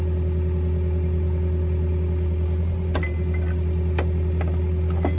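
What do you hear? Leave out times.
Steady engine drone and hydraulic whine of the power supply driving a Pipe Ram hydraulic pipe-pushing drill.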